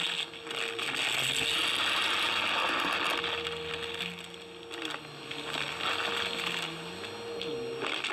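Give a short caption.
Upright bagless vacuum cleaner running at full power while it is pushed over a pile of carpet lint and pistachio shells. The motor's pitch repeatedly dips and recovers as the head takes in the pile, and the rush of air swells and drops with each pass, with shells crunching and rattling as they are sucked up.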